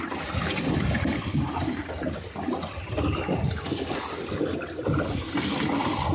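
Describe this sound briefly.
Water splashing and gurgling irregularly along the hull of a small sailboat under way.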